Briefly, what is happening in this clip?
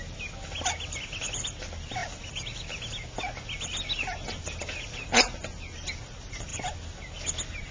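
A brood of mallard ducklings peeping constantly, many short high cheeps overlapping, as they feed on pellets.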